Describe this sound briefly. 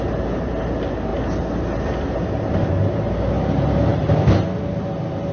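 Mercedes-Benz O345 Türk city bus under way: steady engine and running rumble, with the engine pitch rising and falling as it pulls away and changes speed.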